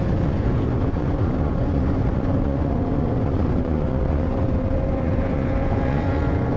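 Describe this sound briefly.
Aprilia RS660's parallel-twin engine running at steady cruising revs under heavy wind rush.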